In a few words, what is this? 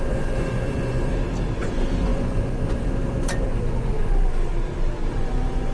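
farm machinery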